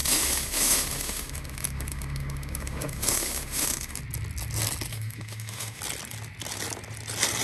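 Steady rustling and crinkling of plastic as fruit is cut with a knife and handled in a plastic-gloved hand.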